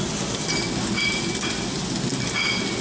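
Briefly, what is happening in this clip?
Pork belly sizzling as it cooks, with short metallic clinks of utensils.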